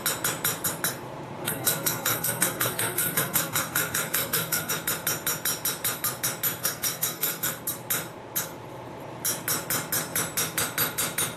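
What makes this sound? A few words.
hammer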